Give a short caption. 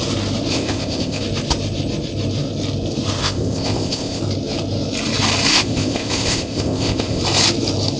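Soapy yellow kitchen sponge squeezed and torn apart by gloved hands.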